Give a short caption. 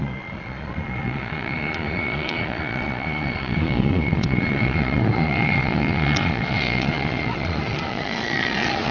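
Twin-engine business jet on landing approach.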